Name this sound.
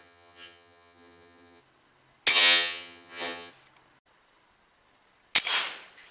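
air rifle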